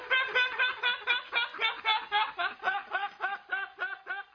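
A man laughing hard in a long unbroken run of quick, even bursts, about four or five a second.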